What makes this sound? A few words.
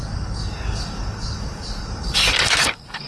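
insects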